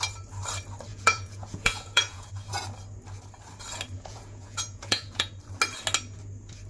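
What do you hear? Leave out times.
Silicone pastry brush spreading ghee inside an aluminium cake tin.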